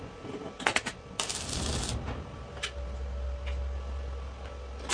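Electric arc welding: a few sharp clicks as the arc is struck about a second in, then a short burst of crackling hiss from the arc, with a low steady hum beneath from about a second and a half on. This is a plug weld filling two small holes to fuse a top plate to the one below.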